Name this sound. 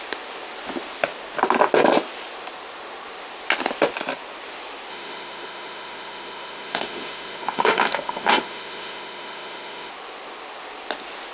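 erasers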